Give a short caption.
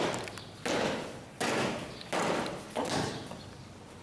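Marching feet stamping in unison on a paved court.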